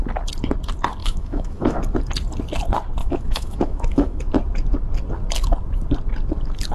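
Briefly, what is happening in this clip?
Close-miked eating of instant noodles: noodles slurped up in several loud, hissing pulls, with wet chewing and smacking clicks in between.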